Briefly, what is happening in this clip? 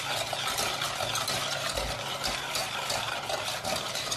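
Wire whisk beating egg yolks and sugar in a stainless steel pot.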